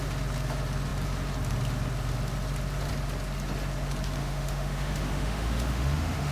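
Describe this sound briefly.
Steady rain falling.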